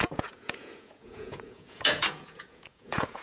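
Steel hand tap in a tap wrench being turned into a drilled-out broken bolt to cut an M12×1.75 thread: a run of small metallic clicks, then louder sharp cracks in the second half as the tap breaks off in the hole.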